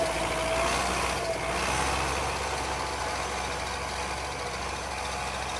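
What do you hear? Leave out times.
Tractor engine running under load while pulling a duckfoot cultivator through a field.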